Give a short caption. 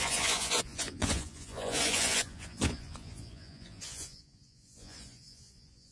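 Dry corn plants rustling and crackling while corn is picked by hand, with many sharp snaps and knocks among the rustle.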